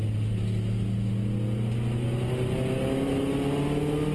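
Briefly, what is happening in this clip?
Porsche 924R race car's engine heard from inside the cockpit under racing load.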